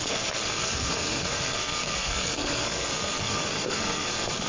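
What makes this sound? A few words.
footsteps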